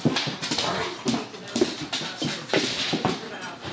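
A German shepherd and another dog play-fighting, with frequent short, irregular whines and yips and scuffling knocks as they grapple.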